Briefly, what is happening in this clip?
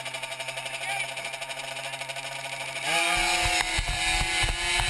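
Motocross bike engines revving at the starting gate, the pitch rising and falling.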